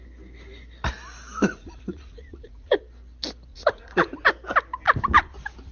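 Soft giggling in many short squeaky bursts, coming thicker from about halfway through.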